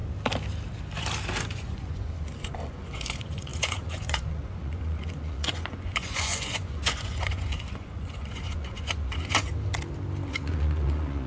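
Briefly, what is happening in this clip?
Dry, dead succulent leaves being stripped off the plants by hand, crackling and snapping in short irregular bursts, over a low steady hum.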